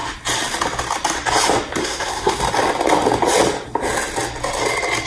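Scissors cutting a sheet of paper: a faint, irregular run of snips with the paper rustling as a circle is cut out.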